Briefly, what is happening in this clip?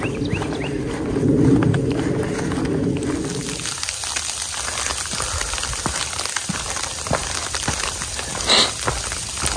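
Footsteps on a leaf-covered forest trail: irregular crunching steps over a steady low hum.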